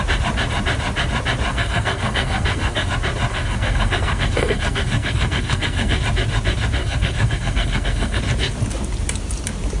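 Nursing Miniature Australian Shepherd dam panting in a rapid, even rhythm; the panting stops abruptly about eight and a half seconds in, followed by a few faint clicks.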